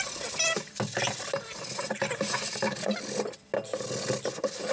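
Scourer scrubbing the inside of a new cast iron skillet in a stainless steel sink, in quick, uneven scraping strokes. This is the one-time hard scrub that strips factory residue and muck before the first seasoning.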